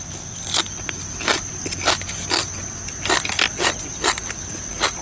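A person biting and chewing crunchy food close to the microphone: a string of sharp, crackling crunches, irregular, about two or three a second. A steady high insect trill runs underneath.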